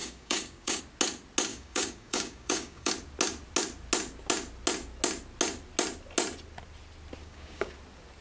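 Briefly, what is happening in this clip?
Hammer tapping a hand chisel into a copper grater plate, each blow raising one tooth of a handmade grater.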